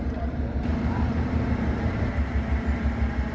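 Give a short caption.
Flatbed tow truck's diesel engine running steadily, with an even low pulsing, as its winch pulls a car up the tilted bed.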